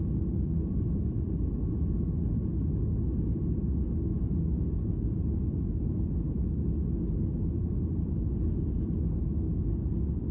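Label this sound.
jet engine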